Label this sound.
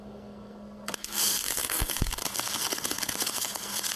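welder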